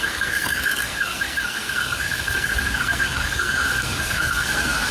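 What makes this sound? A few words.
whistle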